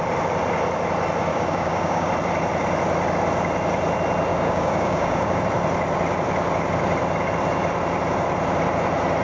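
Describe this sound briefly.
DB class 225 diesel-hydraulic locomotive's diesel engine idling steadily, heard up close beside its engine-room grilles.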